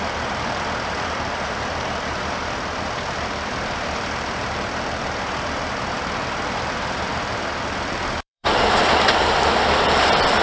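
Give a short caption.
Fendt 800-series Vario tractors working a potato field, their diesel engines running steadily.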